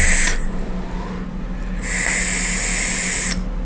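Two hissing draws of air through the airflow holes of a rebuildable dripping atomizer on a box mod. The first ends about half a second in, the second runs from about two seconds to three and a half, with a low bump at the very start.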